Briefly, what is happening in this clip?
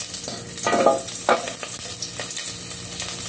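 Onions and tomatoes sautéing in hot oil in a stainless steel pot, a steady sizzle. A ladle clacks and scrapes against the pot as it stirs.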